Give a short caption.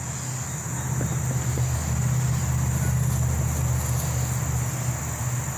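Steady high-pitched insect chirring.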